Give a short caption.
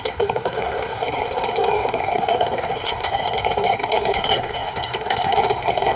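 Filtered water from a hollow-fiber gravity water filter trickling and dripping into a metal pot.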